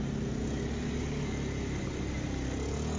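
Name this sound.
ATV engine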